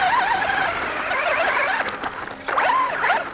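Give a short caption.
Onboard sound of an electric RC monster truck. While it sits still there is a steady electrical hum.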